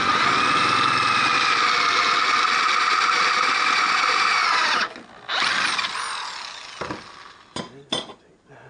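Handheld electric drill boring into a steel strap plate. It runs steadily for about six seconds, its pitch wavering under load, then stops. A shorter second run winds down in pitch, and a few sharp clicks follow as the drill and plate are handled.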